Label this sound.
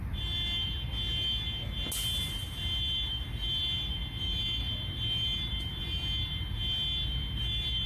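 buzzing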